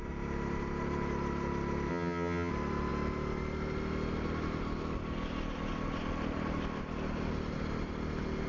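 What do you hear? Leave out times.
A 270 cc go-kart engine running at speed, heard from on board the kart.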